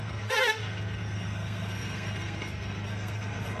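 Truck engine running steadily, heard from inside the cab, with one short vehicle horn toot about half a second in.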